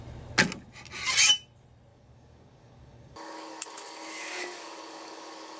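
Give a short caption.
A steel saw blade being handled and clamped down.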